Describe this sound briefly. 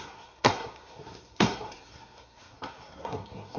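Cardboard boxes being torn open and handled by hand.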